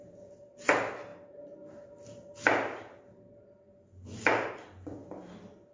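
Kitchen knife chopping through a peeled vegetable onto a plastic cutting board: three sharp chops about two seconds apart, each dying away quickly.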